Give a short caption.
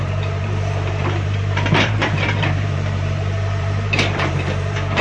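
S160 excavator's diesel engine running at a steady hum.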